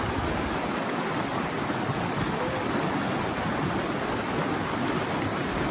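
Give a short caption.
Shallow mountain creek rushing steadily over rocks and small riffles.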